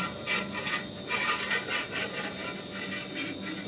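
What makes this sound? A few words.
metal skewer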